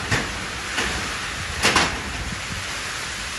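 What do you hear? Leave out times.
Rain falling steadily into a shallow puddle: an even splashing hiss.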